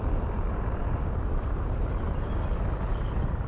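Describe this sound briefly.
A car driving: a steady low rumble of engine and road noise, with the engine's pitch drifting slightly up and down as the speed changes.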